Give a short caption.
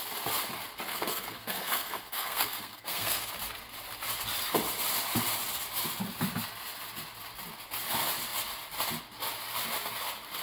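Aluminium kitchen foil crinkling and crackling as it is pulled off the roll, cut with scissors and crimped around a baking tray's edges.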